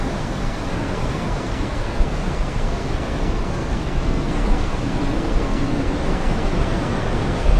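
Ocean surf breaking on the beach, a steady rushing noise, with a low wind rumble on the microphone.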